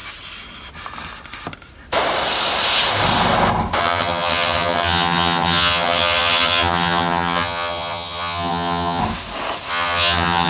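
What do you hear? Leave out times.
Airbrush spraying paint: a steady hiss of air.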